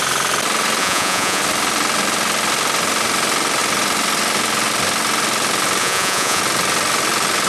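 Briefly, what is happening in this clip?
Engine-driven rice thresher running steadily as rice stalks are fed into it, a dense, even machine noise with a steady high whine over it.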